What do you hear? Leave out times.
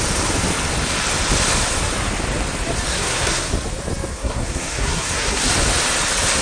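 Small waves breaking and washing up a sandy shore.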